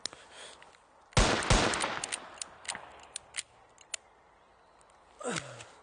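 Two revolver shots fired in quick succession, about a third of a second apart, preceded by a small click. A trail of sharp, thinning clicks and cracks follows them over the next two seconds. Near the end comes a man's short groan sliding down in pitch.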